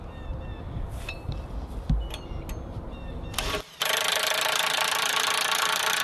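Makita cordless impact driver starting about four seconds in and then running steadily at full speed, driving a long bolt through a steel post bracket into a wooden post to fasten them together. Before it starts there are only small handling knocks.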